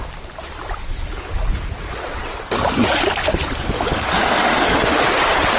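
Shallow seawater washing and lapping over sand at the water's edge, heard close up, louder and hissy from about three seconds in.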